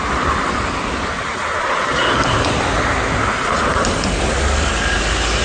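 Cars driving past close by on a busy multi-lane street, one after another, their tyre and engine noise swelling about two seconds in and again near the end.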